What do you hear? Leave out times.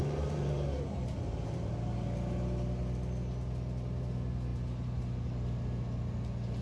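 MAZ-203 city bus engine and drivetrain heard from inside the passenger cabin.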